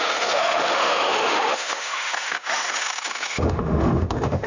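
Skateboard noise: a loud, even rolling hiss with scattered clatter, then abruptly a deeper rumble of skateboard wheels on a wooden mini ramp with a few sharp board impacts, the loudest near the end.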